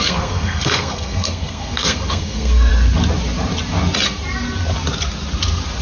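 Metal spoon and fork clinking and scraping against a ceramic plate as rice is mixed and scooped, in a string of sharp clicks. A few low thuds come in between, the loudest around the middle and near the end.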